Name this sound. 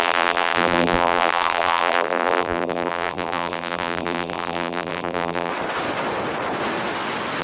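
wind noise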